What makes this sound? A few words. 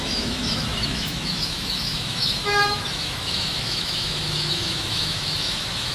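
chicks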